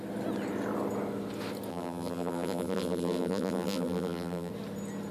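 A steady, low engine drone made of several even tones, growing louder to a peak a little past the middle and then easing off, with light scattered clicks over it.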